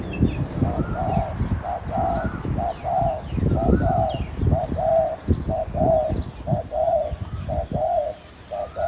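Decoy dove cooing: a run of short, low coos, about two a second, that stops near the end. A low irregular rumble lies underneath.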